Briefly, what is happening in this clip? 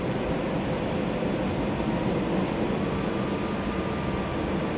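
Cabin noise of an Airbus A321-211 heard beside its CFM56 turbofan engine at high power: a steady rushing drone.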